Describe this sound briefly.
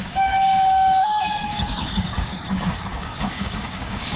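Two steam locomotives, an LSWR T9 and an SR U class, double-heading a passenger train.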